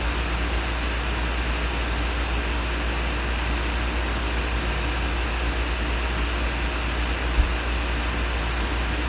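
Steady background hiss with a low hum underneath, open-microphone room noise while nothing else happens; a single brief low thump about three quarters of the way through.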